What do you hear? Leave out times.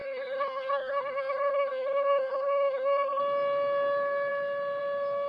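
Civil defence siren wailing in two long cycles.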